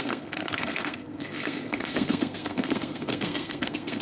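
Crinkling and rustling of a foil seasoning packet as it is handled and tipped over a cauldron, with the crackle loudest at the start.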